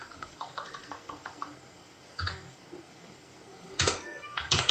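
Computer keyboard typing, faint: a run of light keystrokes, then a few louder key presses about four seconds in.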